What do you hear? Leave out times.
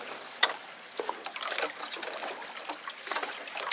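Small waves lapping and slapping irregularly against the hull of a drifting fishing boat, with now and then a sharper knock.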